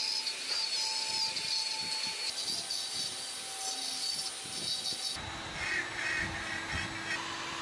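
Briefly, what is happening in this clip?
Handheld rotary tool with a small carving burr grinding into wood, its motor whine holding one steady pitch within each short stretch and jumping to a different pitch where the stretches change abruptly, several times.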